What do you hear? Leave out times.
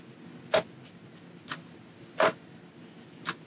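Watercolor brush tapping and dabbing on paper.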